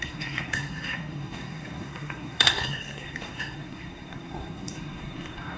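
Metal spoon clinking against a ceramic soup bowl during eating: a few faint, light clinks, the clearest about two seconds in.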